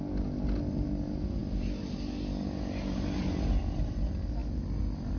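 Motor vehicle running steadily: a constant low engine drone with heavy road rumble.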